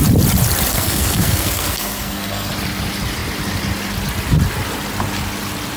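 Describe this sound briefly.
Water trickling and splashing as it runs from a bakki shower's spray bar down through the filter media.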